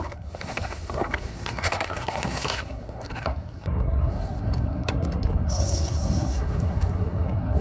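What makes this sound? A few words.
paper wrapper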